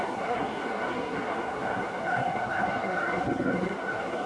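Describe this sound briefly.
Japanese railway level crossing warning bell ringing, a steady high tone with overtones.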